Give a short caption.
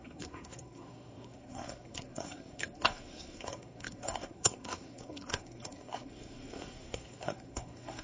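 Close-miked chewing of crunchy raw seafood: irregular crunches and wet mouth clicks, over a steady low hum.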